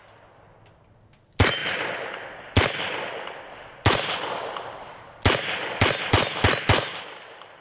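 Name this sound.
pistol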